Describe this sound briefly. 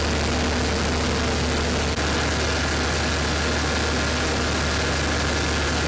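Diesel generator set in a railway power car running steadily.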